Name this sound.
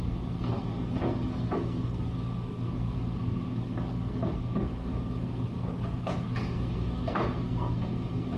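knocks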